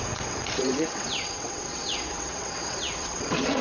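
A steady high-pitched insect drone with three short descending bird whistles, evenly spaced under a second apart. Near the end a louder, noisy sound starts.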